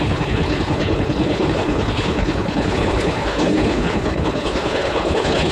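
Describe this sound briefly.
ICF passenger coach running at speed, heard from its open doorway: steady wheel-on-rail rumble with clickety-clack over the rail joints and rushing air.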